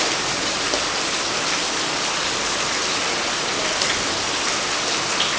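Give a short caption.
Steady heavy rain falling, an even hiss throughout.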